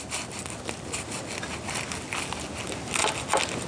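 Knife cutting through a crisp baked phyllo (galash) pie, the flaky pastry layers crackling irregularly, with a few sharper clicks near the end.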